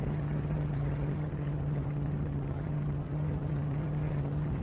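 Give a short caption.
The motor and propeller of a scale Drifter model aircraft drone steadily in flight under a rush of wind on the tail-mounted camera, with a thin high whine.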